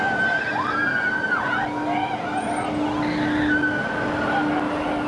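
Riders on a spinning amusement ride squealing and shrieking: several long high cries that rise, hold and fall, over a steady hum from the ride's machinery.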